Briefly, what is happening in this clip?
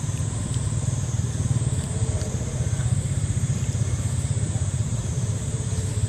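Steady outdoor background.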